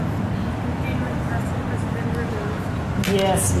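Indistinct background voices over steady low room noise, then a closer voice speaking briefly near the end, starting with a short click.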